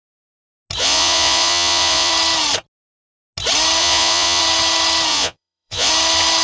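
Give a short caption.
Small electric screwdriver motor running in six bursts of steady whine, backing out the case screws of an Icom AH-705 antenna tuner. The pitch sags as each burst winds down, and dead silence falls between bursts.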